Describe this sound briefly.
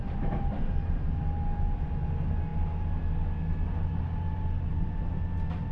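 Seibu 6000 series electric train heard from inside the carriage while accelerating. The Mitsubishi SiC inverter-driven traction motors give a whine that climbs steadily in pitch over the rumble of the wheels, with a few sharp rail-joint clicks.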